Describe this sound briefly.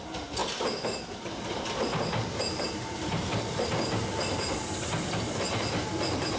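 Hankyu 7000 series electric train passing close over a level crossing, its wheels clattering over the rail joints, with the crossing's warning bell ringing at a steady beat.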